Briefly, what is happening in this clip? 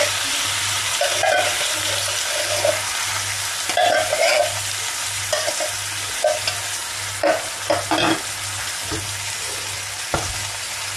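Chicken pieces sizzling in a stainless steel frying pan as thick coconut milk is scooped in from the can and stirred with a wooden spatula, with frequent short scrapes and knocks of the spatula on the pan and can. The sizzle dies down gradually.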